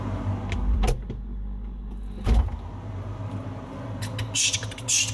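Handling noise from a phone being set in place among fridge shelves: a low rumble with two knocks about a second and a half apart, over a steady low hum. A few short breathy hisses come near the end.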